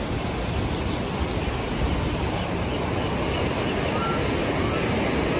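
Ocean surf washing steadily along the shore, with wind rumbling on the microphone.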